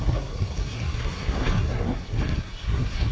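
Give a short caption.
Wind buffeting the action-camera microphone with a heavy low rumble while an electric skateboard rolls along an asphalt path. Scattered sharp clicks come through, over a faint steady high whine from the board's electric motors.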